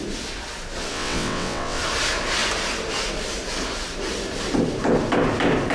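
Cloth rag rubbing over a glazed ceramic wall tile. From about five seconds in come quick knocks of a rubber mallet on the tile, about four a second, as the tile is tapped into its bed of adhesive.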